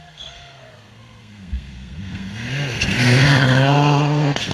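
Rally car approaching at speed on a gravel stage, its engine note rising and growing louder until it passes close about three to four seconds in. A single sharp crack sounds near the end as it goes by.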